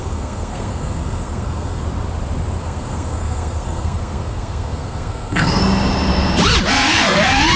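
GEPRC 3.5-inch cinewhoop FPV drone's motors and propellers: after a steady low rumble, the motors start about five and a half seconds in with a steady whine, then a second later a loud rush as the throttle goes up and the drone lifts off, its whine wavering up and down before settling higher and louder.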